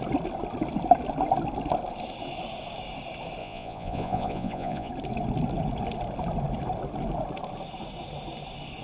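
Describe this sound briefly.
Underwater sound recorded by a diving camera: a steady muffled water rush.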